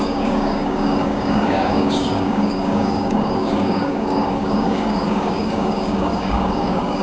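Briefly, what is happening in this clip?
Steady room ambience: a low hum with a faint, evenly repeating high chirp like an insect's, and a few soft clicks and knocks.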